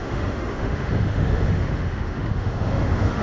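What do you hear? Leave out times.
Small waves breaking and washing up a sandy shore, the surf swelling and easing, with wind rumbling on the microphone and beachgoers' voices in the background.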